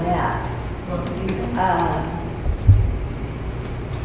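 Indistinct talk in a meeting room with scattered computer keyboard typing clicks, and one low thump about three seconds in.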